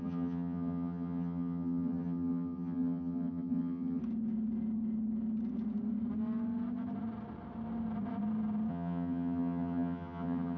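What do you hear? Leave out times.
Loud, steady droning hum inside a Scania K230UB city bus.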